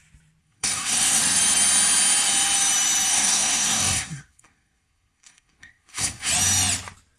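Cordless drill with a spot-weld drill bit drilling out a spot weld in a car's steel sill panel. The motor whines steadily for about three seconds, then runs again briefly for under a second.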